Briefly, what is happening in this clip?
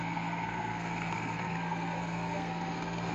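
Massey Ferguson 9500 tractor's three-cylinder diesel engine running steadily under load as it pulls a three-bottom plough through the soil.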